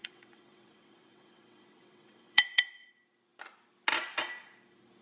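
Glass clinking against glass: two sharp, ringing clinks about two and a half seconds in as a drinking glass knocks against a glass mason jar of milk and ice while an espresso shot is poured. A few short, noisy rattles follow about a second later.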